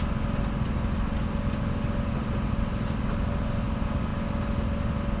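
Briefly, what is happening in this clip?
An engine running steadily, a constant low drone with a steady hum in it. A few light clicks sound over it now and then.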